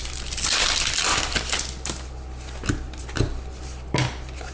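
Trading cards being handled by hand: a crinkly, sliding rustle about half a second in, then a few scattered light clicks and taps as the cards are flicked through and set down.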